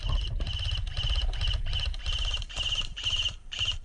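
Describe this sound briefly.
Airsoft rifle firing in a string of rapid full-auto bursts, each a fast buzzing rattle of shots. About eight bursts.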